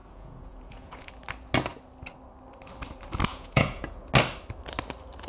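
A foil trading-card pack wrapper crinkling as it is handled and torn open, with several sharp crackles, the loudest between three and four seconds in.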